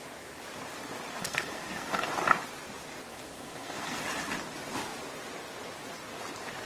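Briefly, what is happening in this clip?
River current flowing steadily over shallows, with brief rustling and knocking from handling gear on the rocks at the water's edge.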